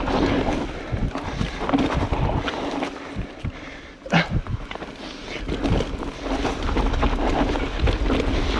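Mountain bike riding down a loose dirt trail covered in dry leaves: tyres rolling over leaves and soft soil, with wind buffeting the microphone. A sharp knock about four and a half seconds in.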